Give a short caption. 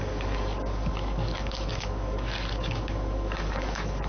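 Scattered light clicks and rattles of metal latch needles being pushed by hand along a domestic knitting machine's needle bed, over a faint steady hum.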